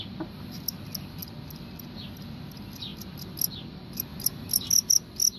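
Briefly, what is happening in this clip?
Male fighting crickets chirping.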